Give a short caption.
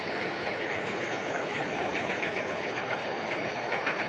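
Heavy factory machinery running: a loud, steady din with a high squeal that wavers up and down in pitch.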